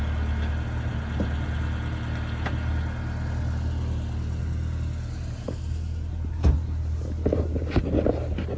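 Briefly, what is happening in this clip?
Car engine idling steadily, a low even hum.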